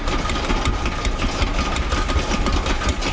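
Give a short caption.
Suspended roller coaster train running along its steel track.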